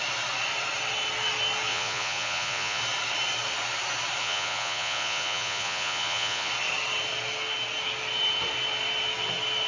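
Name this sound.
hair dryer brush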